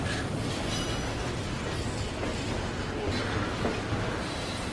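Freight train cars rolling past close by: a steady rumble of wheels on the rails, with a couple of brief high wheel squeals about a second in.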